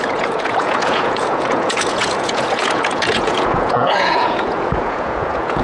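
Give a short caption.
Water slapping against the hull of a sail kayak, with wind on the microphone and scattered small knocks and clicks from fish and tackle being handled on deck.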